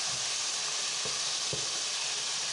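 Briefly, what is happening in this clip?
Hot oil sizzling steadily in a pan as chicken pieces fry.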